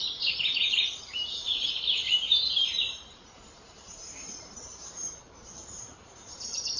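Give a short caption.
Birds calling outdoors.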